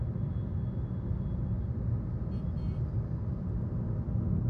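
Steady low rumble of engine and road noise inside the cabin of a Maruti Vitara Brezza cruising at about 60 km/h in fourth gear, its 1.3-litre diesel engine turning near 2,000 rpm.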